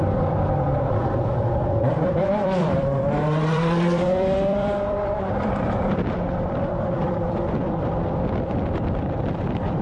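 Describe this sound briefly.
Yamaha XJ6 motorcycle's inline-four engine and exhaust under way.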